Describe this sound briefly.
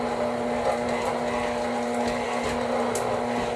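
A click.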